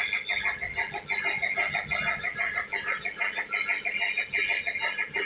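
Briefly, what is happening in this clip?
Mini groundnut oil expeller running, its screw press and gearing making a fast, steady, chattering rattle.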